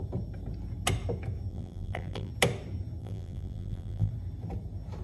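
Light clicks and taps of a thick rubber auger flap being handled and positioned against the snowblower's metal auger bracket, with two sharper knocks about one and two and a half seconds in.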